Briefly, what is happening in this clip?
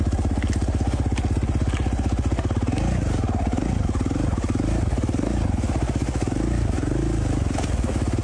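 2017 KTM 450 XC-F's single-cylinder four-stroke engine running as the dirt bike is ridden slowly along a rocky trail.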